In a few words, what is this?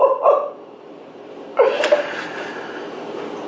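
laughter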